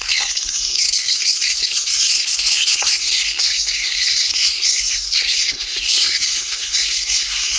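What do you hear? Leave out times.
Swiftlet calls: a dense, continuous high twittering and chirping.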